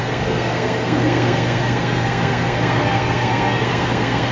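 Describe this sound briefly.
Indoor shopping-mall ambience: a steady low mechanical hum over an even wash of air noise.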